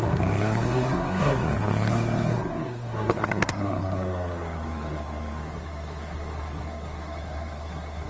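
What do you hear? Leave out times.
Mercedes-Benz SLS AMG's naturally aspirated V8 exhaust, heard close at the rear bumper on a drive.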